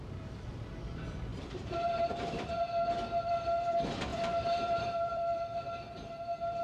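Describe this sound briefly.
Low rumble of street traffic and a running tram.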